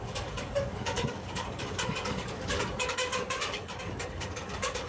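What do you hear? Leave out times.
Inside a moving truck's cab: the engine and road rumble run steadily, with a continual rapid rattling of the cab over the road.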